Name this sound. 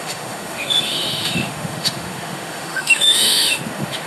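bird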